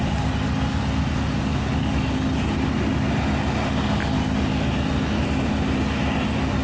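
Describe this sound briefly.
New Holland CSX 7050 combine harvester running steadily as it harvests standing wheat.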